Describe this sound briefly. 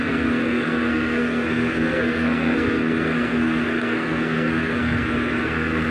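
A small electric motor humming steadily, one constant tone with an even hiss over it.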